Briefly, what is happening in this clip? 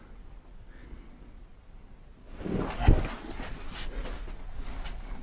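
A person crawling through a narrow cave passage, clothing and body scraping and rustling against rock and dirt.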